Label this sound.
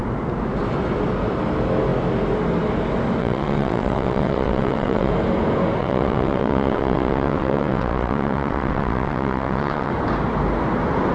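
jet airliner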